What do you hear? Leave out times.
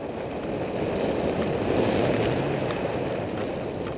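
Mountain bike rolling fast over a gravel dirt trail: a rushing of tyre noise and wind on the microphone that swells and fades.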